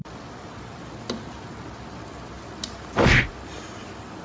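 Kitchen handling noise: a couple of faint clicks, then one short, loud clatter about three seconds in as dough balls are taken off a plastic tray over a colander.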